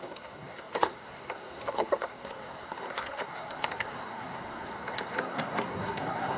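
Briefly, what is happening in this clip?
Hard plastic scooter handlebar nose cover clicking, tapping and knocking as it is handled and worked onto the handlebars, a scatter of irregular short clicks.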